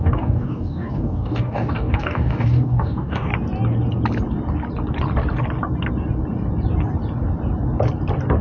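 Stand-up paddle dipping into water with small irregular splashes and drips, and two sharper splashes near the end.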